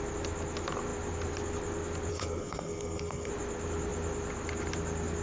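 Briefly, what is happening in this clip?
Handling noise: a few light clicks and taps as the cylinder head is moved about for a close look.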